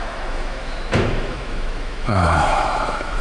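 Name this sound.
sigh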